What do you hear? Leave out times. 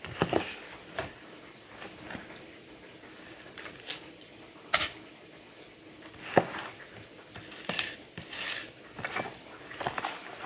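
Metal slotted spoon scooping soaked rice out of a plastic bucket into a metal pot: scattered clinks and scrapes of the spoon against the bucket and pot, with wet rice dropping into the pot.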